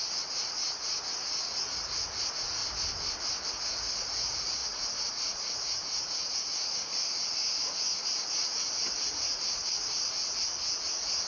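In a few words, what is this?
insects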